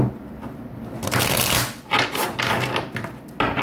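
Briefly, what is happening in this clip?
A deck of tarot cards being shuffled by hand: papery riffles and slides come in uneven bursts with small clicks between them.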